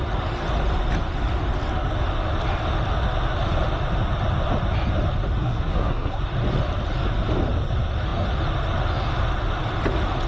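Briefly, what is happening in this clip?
Steady wind and road noise of a bicycle ride: wind buffeting the microphone over the rolling of the tyres, a constant low rumble with an occasional faint click.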